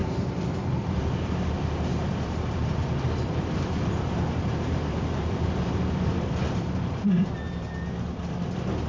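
Mercedes-Benz OM904LA four-cylinder diesel of a MAZ 206 city bus running steadily under way, heard from inside the passenger cabin with road noise. About six and a half seconds in there is one short, loud low thump, followed by a brief faint high tone.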